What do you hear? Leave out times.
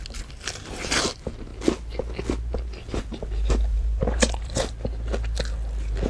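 Close-miked eating: irregular crunching bites and wet chewing of food.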